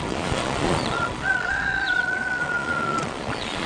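Wind rushing on the microphone. A thin tone, falling slightly in pitch, runs for about two seconds in the middle, and short high chirps come about once a second.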